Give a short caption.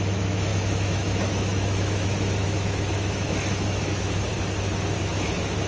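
Scania P94 truck's diesel engine running steadily, driving the hydraulics of its Fassi F380 loader crane during a lift.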